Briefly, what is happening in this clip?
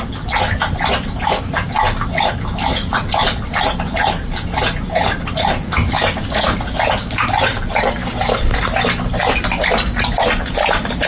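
Jindo dog lapping water from a stainless steel bowl.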